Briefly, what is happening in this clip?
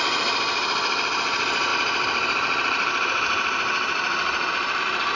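1/14-scale radio-controlled trucks running.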